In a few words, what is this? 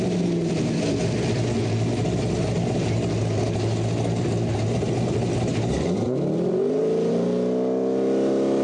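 car engine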